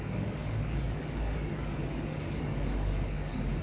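Steady low rumble with an even hiss: background noise of a large hall picked up by the camera microphone, with no voices.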